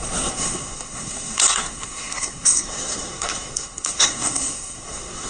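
A few faint, separate light metallic clicks as the metal parts of a Pharos hand coffee grinder are handled during assembly, the sharpest about a second in.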